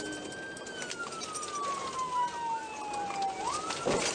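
Police car siren wailing through one slow cycle, its pitch holding high, falling, then sweeping back up. About four seconds in, a loud crash as the patrol car rams the rear of the fleeing pickup truck in a PIT maneuver.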